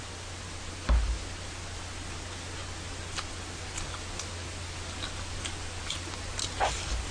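A person eating tteokbokki with chopsticks: scattered small clicks of chewing and chopsticks, with a soft thump about half a second in and another near the end.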